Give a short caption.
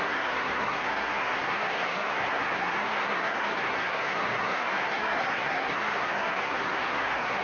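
Audience applauding a live opera performance: dense, steady clapping, with a few voices faintly calling out over it.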